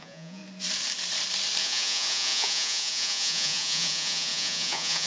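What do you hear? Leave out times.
Metal spatula scraping and clicking against a wok as garlic and onion fry.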